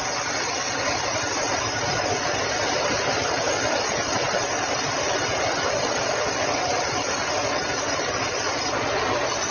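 Sawmill band saw running and cutting through a log of bengkirai, a very hard timber: a steady machine drone with a dense high hiss from the blade in the cut. The hiss drops out about eight and a half seconds in, comes back briefly, then fades.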